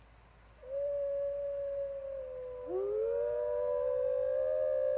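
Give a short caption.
Recorded wolf pack chorus played through laptop speakers.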